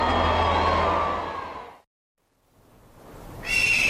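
A sustained soundtrack bed with steady held tones fades out to silence about halfway through. Near the end a new background sound fades in, carrying a high whistling tone that dips slightly in pitch.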